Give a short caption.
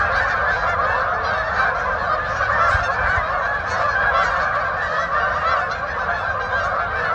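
Hundreds of geese honking together in a dense, continuous chorus.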